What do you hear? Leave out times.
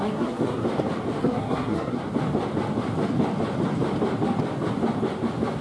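BR Standard 9F 2-10-0 steam locomotive working a train, heard from a carriage window: a steady, rapid exhaust beat mixed with the clickety-clack of the coaches' wheels over the rail joints.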